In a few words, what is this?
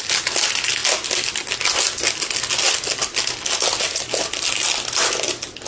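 plastic packaging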